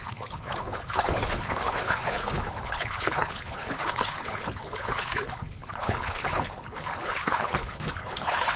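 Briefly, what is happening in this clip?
Sea water splashing and sloshing against the hull of a small boat in a swell.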